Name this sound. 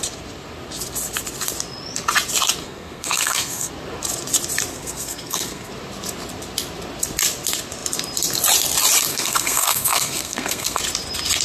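candy wrapper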